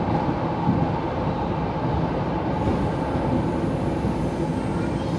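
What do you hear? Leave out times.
Buenos Aires Subte Line E train running through the tunnel, heard from inside the car: a steady loud rumble of wheels and running gear with a steady whine.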